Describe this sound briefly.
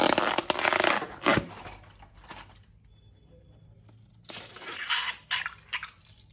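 Slime being handled and mixed.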